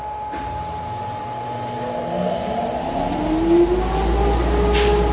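Electric motor on a ShopBot CNC router setup switching on and spinning up: a whine rises in pitch for a couple of seconds, then settles about two-thirds of the way in into a steady, louder, very noisy run.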